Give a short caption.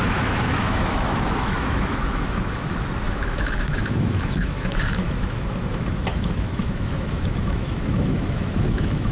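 Steady rushing wind noise on a moving camera's microphone, with the low hum of distant road traffic and a few sharp clicks or rattles.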